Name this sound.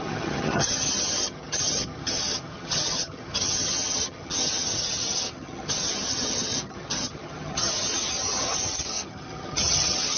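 aerosol spray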